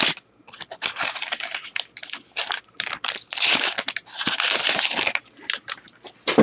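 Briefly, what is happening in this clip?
Waxed-paper wrapper of a 1989 Topps football card pack being torn open and crinkled by hand, in two long stretches of crackling.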